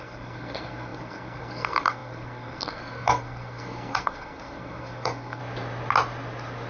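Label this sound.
brush parts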